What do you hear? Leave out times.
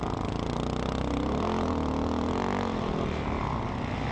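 Sport quad's engine heard close up from onboard, running hard under load on a dirt track, its revs rising and falling as the rider accelerates and backs off.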